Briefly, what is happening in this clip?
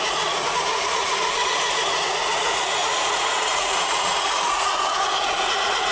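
Traxxas TRX4 RC crawler's electric motor and gear drivetrain whining steadily as it drives, growing louder as the truck comes closer.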